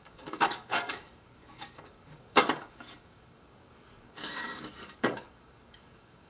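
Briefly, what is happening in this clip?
Rusty pressed-steel toy truck cab parts being handled and set down on a wooden workbench: scattered light metal clinks and knocks, with a couple of brief scraping rubs.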